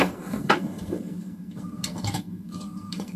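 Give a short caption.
Light clicks and clatter of plastic Lego train parts and a Powered Up remote being handled.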